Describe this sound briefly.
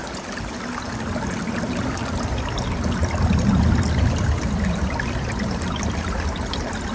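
A stream running steadily, a continuous rush of flowing water.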